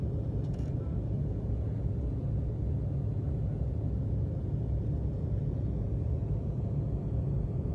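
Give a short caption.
Jet airliner cabin noise in the climb after takeoff: a steady low rumble of the engines and rushing air.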